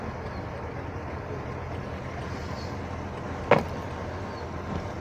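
A single sharp metallic clunk from a car's engine bay, worked on by hand under the open bonnet, about two-thirds of the way in, over a steady low rumble.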